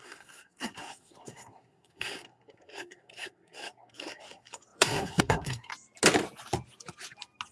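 A sealed cardboard case being cut and opened by hand: small scrapes and rubbing of cardboard, then two louder scraping strokes about five and six seconds in as the tape seal is cut through.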